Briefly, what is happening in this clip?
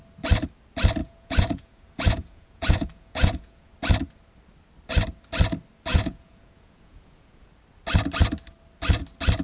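Lancer Tactical M4-style airsoft rifle firing single shots, about twenty in all, in quick irregular strings of two to five with short pauses between.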